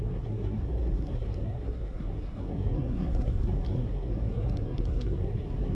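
Car driving at road speed heard from inside the cabin: a steady low rumble of tyre and engine noise.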